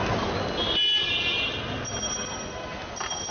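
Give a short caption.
Busy street noise: traffic running steadily.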